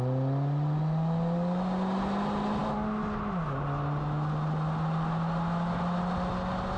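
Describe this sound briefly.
The 2023 Honda Civic Si's 1.5-litre turbocharged four-cylinder, heard from the rear of the car, accelerating hard.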